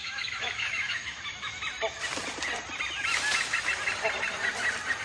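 Birds calling in a forest: a dense, steady chatter of short high chirps, with a few short honking calls about two seconds in and again near the end.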